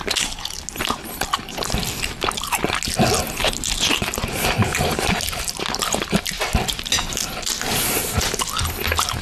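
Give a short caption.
Close-miked open-mouth chewing and lip smacking as baked chicken is bitten and gnawed off the bone, full of irregular wet clicks and smacks.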